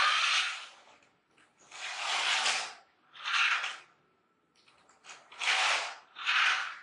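Battery-operated remote-control toy car's small electric motor and gears whirring in five short bursts as it is driven in spurts, the longest lasting about two seconds at the start.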